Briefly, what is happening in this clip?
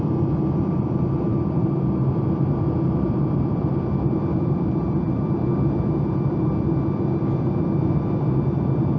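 Steady in-flight cabin drone of a Boeing 737 MAX 8 heard from a window seat by the wing: the hum of its CFM LEAP-1B turbofan engines and rushing air, with a thin steady whine over it.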